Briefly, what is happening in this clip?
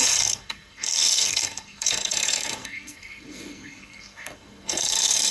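Bachmann Blue Pullman model power car's motor running in three short bursts.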